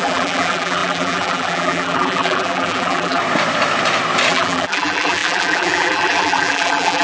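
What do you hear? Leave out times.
Kubota KX91-3 mini excavator's diesel engine running steadily under work, with scattered knocks and clanks from the digging in clusters.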